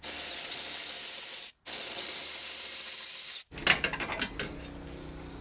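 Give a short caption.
Cordless electric ratchet running in three short runs as it spins off 10 mm bumper-stay fasteners: a steady motor whir with a thin high whine.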